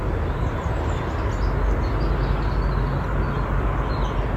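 Outdoor ambience: a steady low rumble of wind on the microphone, with faint high bird chirps scattered through the middle.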